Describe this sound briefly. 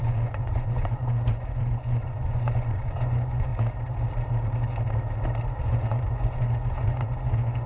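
Wind and road noise on a handlebar-mounted GoPro on a moving bicycle.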